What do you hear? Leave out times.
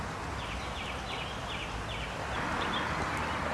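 Outdoor park ambience, a steady wash of background noise.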